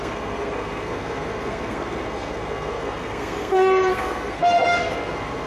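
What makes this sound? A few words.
diesel locomotive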